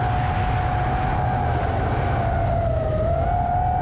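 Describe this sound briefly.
Motors of an FPV chase drone whining steadily in flight over wind rush on the microphone.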